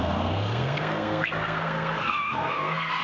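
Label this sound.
car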